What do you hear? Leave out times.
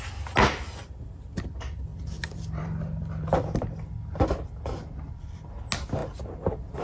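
Handling noise from a camera being moved and repositioned: scattered knocks, clicks and rubbing.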